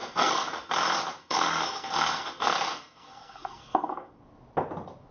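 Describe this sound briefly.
Handheld power tool run in about five short bursts, as if driving bolts while the transmission is put back together. A few metal clicks come before it and two sharp knocks follow.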